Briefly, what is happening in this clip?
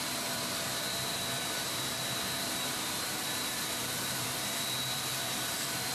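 JINGMEI JLCD 50-inch circular knitting machine running at speed: a steady whirring hiss with a thin high whine and a low hum, unchanging throughout.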